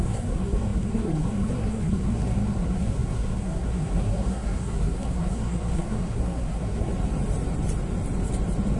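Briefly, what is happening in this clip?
Steady low rumble of a moving car heard from inside the cabin: engine and road noise, unchanging throughout.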